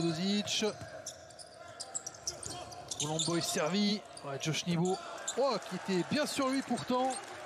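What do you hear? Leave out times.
Basketball dribbled on a hardwood court during live play, its bounces heard as repeated sharp knocks, with the broadcast commentator talking over the game sound.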